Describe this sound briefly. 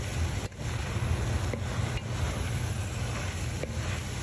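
Shredded meat and carrot strips sizzling in a nonstick wok, with a steady hiss and the light scrape and knock of a wooden spatula stirring them.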